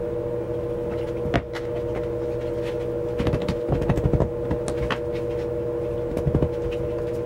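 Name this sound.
workshop tools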